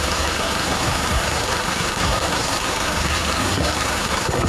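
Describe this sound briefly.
VW Golf 1.4 four-cylinder petrol engine idling steadily, now firing on all four cylinders after a failed ignition coil on cylinder three was replaced. Scattered clicks and knocks sound over it.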